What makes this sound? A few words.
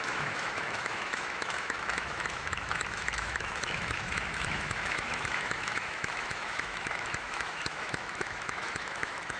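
audience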